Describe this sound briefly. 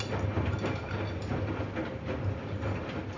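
Arçelik 2200 front-loading washing machine tumbling a wet load in its intermediate rinse: the drum motor hums steadily under water sloshing, with irregular clicks and knocks as the laundry turns over.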